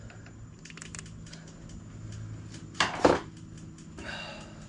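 Small metallic clicks and ticks of a screwdriver working at a motorcycle's carburetor linkage, then two sharp knocks close together about three seconds in, the loudest sounds, and a brief scuffing rustle shortly after, over a faint steady hum.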